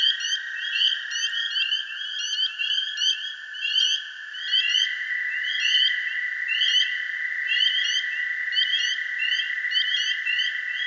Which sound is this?
Sound effects > Animals
Spring Night Frogs (loop)
Spring peepers and American toads going crazy at night in the spring, recorded with Clippy EM272s and a Zoom H1n near a creek in the Ozarks. Loops seamlessly.
spring, nature, zoom, night, nighttime, loop, ambient, toad, frogs, american, em272, field-recording, peepers, chorus, h1n